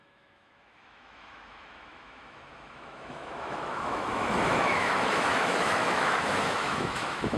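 SNCF TER AGC multiple-unit train going by at speed: its rolling rumble and rush of air build up over several seconds to a loud peak. Near the end comes a run of clacks as its wheels cross rail joints and points while it pulls away.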